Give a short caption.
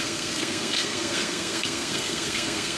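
Ground meat frying in a pan: a steady sizzle with short crackles at irregular intervals.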